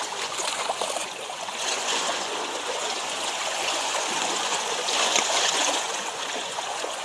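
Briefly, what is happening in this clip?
Shallow sea water washing and trickling over pebbles and shoreline rocks, swelling and easing in irregular surges.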